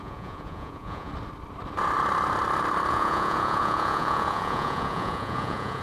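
Royal Enfield Himalayan motorcycle riding at road speed: steady engine and wind noise, which jumps suddenly louder about one and a half seconds in.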